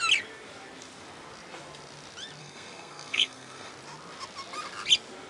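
Budgerigars chirping: short, sharp calls every second or so, the loudest about four and a half seconds in.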